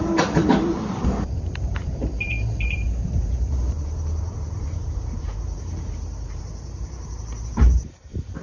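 Outdoor ambience with a steady high chirring of crickets over a low rumble, after a few sharp taps and voice sounds at the start. About seven and a half seconds in comes one heavy thump: a car's boot lid being shut.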